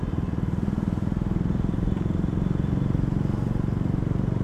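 KTM Duke's single-cylinder engine running steadily as the motorcycle cruises at low road speed, an even low-pitched pulsing with no change in revs.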